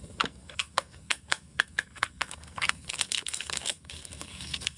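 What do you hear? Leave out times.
Small plastic snack containers and their snap-lock latch lids handled close up: many sharp plastic clicks, snaps and taps, in quick runs throughout, mixed with crinkling of plastic.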